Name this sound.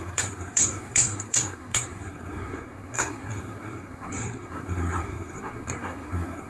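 paintbrush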